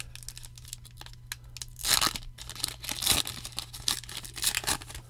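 Foil wrapper of a 2022 Topps Pro Debut baseball-card pack being torn open and crinkled: a run of irregular crackles and rips, loudest one and a half to three seconds in.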